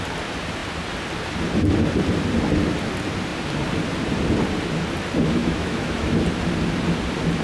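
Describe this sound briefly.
Steady hiss of heavy rain, with thunder.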